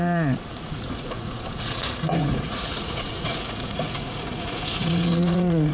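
Salmon fillet frying in vegetable oil in a pan over medium heat, a steady sizzle that grows louder about two seconds in. A single sharp knock sounds just after the sizzle picks up.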